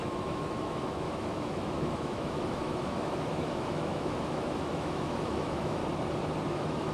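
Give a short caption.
Tatra T3 tram running between stops, heard from inside the car: a steady rumble of wheels on rails.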